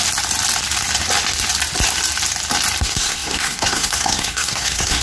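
Coconut slivers, curry leaves and dried red chillies sizzling in hot coconut oil in a steel pan, stirred with a spatula, with a few sharp clicks about two and three seconds in.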